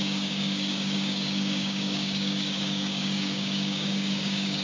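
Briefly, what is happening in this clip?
Vacuum motor of an upholstery cleaning machine running steadily, a low hum with a high whine, as its plastic nozzle works over sofa fabric.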